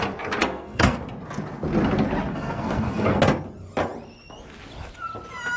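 Steel shipping container doors and their locking-bar latches being worked by hand: metal clanks and knocks with scraping between them. Near the end a wavering high squeal starts.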